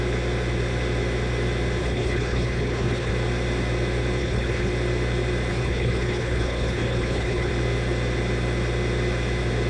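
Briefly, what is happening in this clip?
Steady hum and hiss of reef aquarium pumps running, with a few fixed tones and no change in level.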